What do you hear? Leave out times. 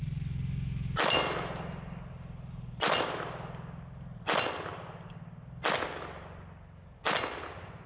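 Ten shots from a Ruger SR22 .22 LR semi-automatic pistol firing Aguila Super Max hyper-velocity rounds.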